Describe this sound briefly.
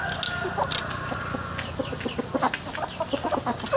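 Chickens clucking and calling in three bouts over a low steady background. Throughout, a kitchen knife makes quick short clicks and scrapes as it cuts and scrapes raw fish on a wooden block.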